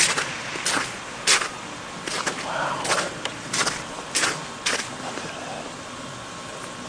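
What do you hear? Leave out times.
Footsteps crunching through snow and sleet at a steady walking pace.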